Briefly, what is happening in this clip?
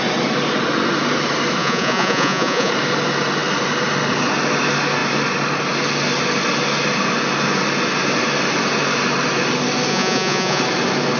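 Gas torch flame hissing steadily as it heats a block of hardened steel to anneal it, with a faint steady hum underneath.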